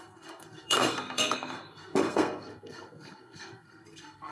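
Stainless-steel cooking pot clinking: about four sharp knocks with brief metallic ringing, as a container or spoon strikes the pot while powder is tipped into the milk.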